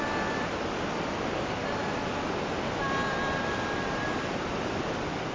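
Steady rushing noise of sea surf breaking on the beach.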